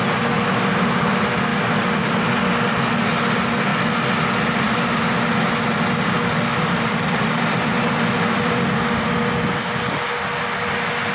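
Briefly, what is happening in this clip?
John Deere 8R-series tractors pulling a peanut combine and a dump cart while picking peanuts: a steady drone of engines and harvesting machinery with a constant tone running through it.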